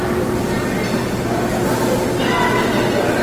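Steady room noise of a busy buffet dining hall: a constant low hum under a wash of indistinct background voices.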